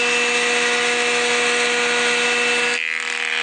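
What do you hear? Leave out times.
Combination jointer-planer woodworking machine with a side boring chuck running, a steady motor hum and whine.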